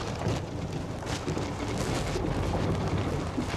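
Wind rumbling on the microphone over choppy sea water around a small fishing boat, with a few light knocks as the longline is handled.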